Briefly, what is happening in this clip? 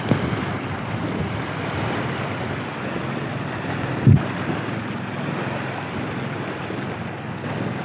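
Small waves lapping and washing up a pebbly freshwater shore in a steady wash.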